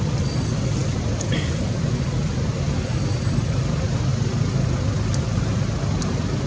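Steady low rumbling background noise, even throughout, with nothing standing out from it.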